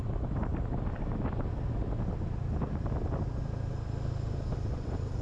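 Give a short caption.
Yamaha motor scooter being ridden along a road: a steady low drone of the engine and road noise, with wind buffeting the handlebar-mounted microphone.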